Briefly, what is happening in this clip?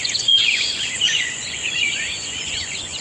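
Dense chorus of many songbirds singing at once, quick overlapping chirps and trills, over a steady high-pitched hiss. A few louder single calls stand out above the chorus.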